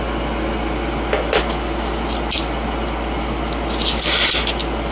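Kennedy half dollar coins clinking against one another as a stack is handled and sorted in the hand. A few single clicks come first, then a short run of clinks near the end.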